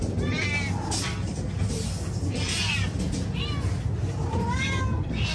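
Caged cats meowing, about five separate meows, each rising then falling in pitch, over a steady low hum.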